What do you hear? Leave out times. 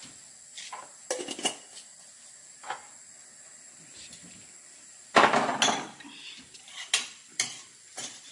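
Cooking utensils clinking and knocking against a steel cooking pot on a gas hob: a scattering of sharp taps.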